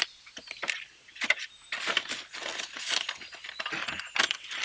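Paper banknotes rustling and crinkling as hands pull them from the envelopes of a zippered cash wallet, with light clicks and taps throughout and a soft thump near the end.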